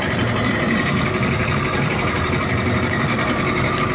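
Daiwa Saltiga jigging reel whirring steadily while a hooked tuna is fought on the line.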